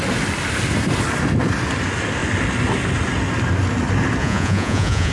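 Car driving through standing floodwater in heavy rain: a steady rushing of tyres throwing up spray, with rain and wind noise, heard from inside the car.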